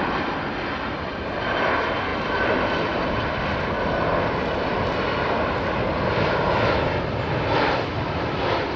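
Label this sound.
jet airliner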